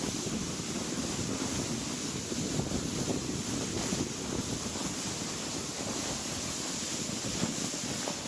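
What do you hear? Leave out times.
Wind buffeting the microphone: a steady, rough rushing noise with no pauses.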